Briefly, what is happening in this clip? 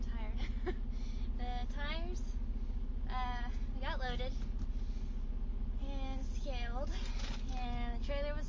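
Semi-truck's diesel engine idling as a steady low drone heard inside the cab.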